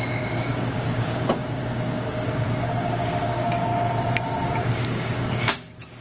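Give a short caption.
Steady hum of refrigerated glass-door drink coolers, with light clicks and knocks as a cooler door is opened and a glass bottle is taken out.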